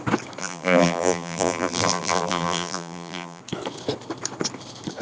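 Wooden chopsticks scraping and clacking inside a ceramic cooking pot, pushing the last bits of food out into a bowl: irregular clicks and scrapes, with louder knocks about one and two seconds in.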